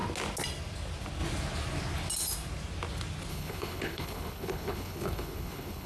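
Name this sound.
feeding tongs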